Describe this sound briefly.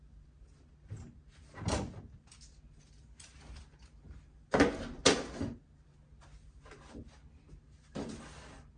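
Handling noises from installation work.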